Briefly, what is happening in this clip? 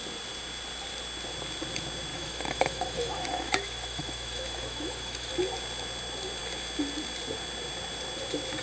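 Underwater ambience heard through a camera's waterproof housing: a steady hiss with a faint steady whine, scattered light crackling, and a few sharp clicks.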